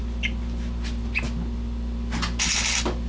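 A budgerigar gives two short, faint chirps about half a second apart from the start and again a second later, over a steady low hum. About two seconds in, a brief rustling clatter is louder than the chirps.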